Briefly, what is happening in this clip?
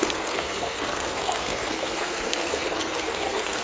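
River flowing: a steady, unbroken rush of moving water.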